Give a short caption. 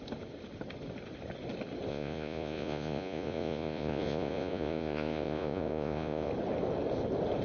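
Mountain bike rolling fast over a dirt and rock singletrack.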